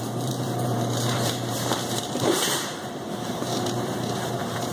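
Shopping cart rolling along a store aisle, its wheels and wire basket making a steady rattling noise over a low hum, with one sharp knock about two and a half seconds in.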